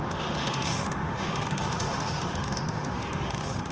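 Spinning reel being cranked to bring in a small hooked bass: faint, rapid clicking from the reel over a steady background hiss.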